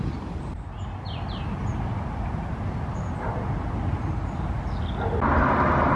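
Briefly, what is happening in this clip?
Outdoor ambience: a steady low hum of distant traffic, with small birds chirping now and then.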